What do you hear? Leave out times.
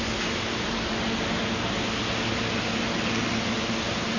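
R160B subway train with Alstom propulsion pulling out of the station and accelerating, with traction motor whine over wheel and rail rumble.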